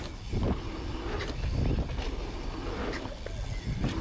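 A mountain bike rolling fast down a dirt trail: steady wind buffeting on the handlebar camera's microphone and tyre noise, with knocks and rattles from the bike as it goes over bumps.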